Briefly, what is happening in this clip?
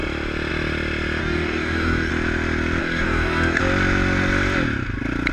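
Yamaha Raptor 700 ATV's single-cylinder four-stroke engine running as it is ridden over sand, the revs rising and falling with the throttle.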